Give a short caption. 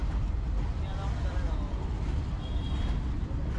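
Long freight train rolling past at a level crossing: a steady heavy rumble of wagon wheels on the rails with scattered clicks.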